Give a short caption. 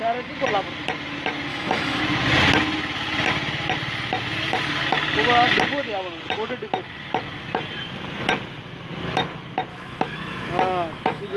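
Heavy butcher's cleaver chopping bone-in mutton on a wooden log chopping block.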